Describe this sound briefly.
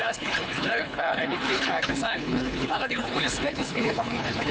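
Speech: a man talking continuously, with outdoor street noise behind him.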